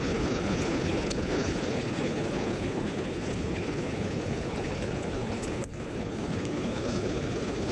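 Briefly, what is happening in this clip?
Ocean surf washing steadily onto the beach, mixed with wind noise on the microphone.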